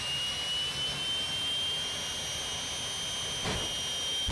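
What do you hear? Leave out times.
Jet car turbine engines whining steadily.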